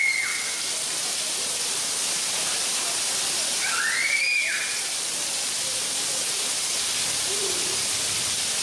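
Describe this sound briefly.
Heavy rain falling steadily, an even hiss throughout.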